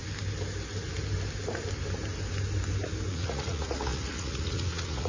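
Sliced onions sizzling in hot oil in a pan, with the scattered light clicks and scrapes of a spatula stirring them.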